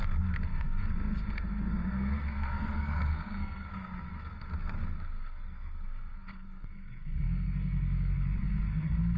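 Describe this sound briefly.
Mitsubishi Lancer Ralliart's four-cylinder engine under way at speed, heard from a camera mounted outside the car.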